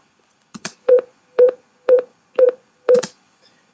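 Final Cut Pro's warning beep playing in place of the unrendered audio of an unconverted iPhone 4 clip. There are five short beeps, a steady tone about half a second apart, and the sound is horrible.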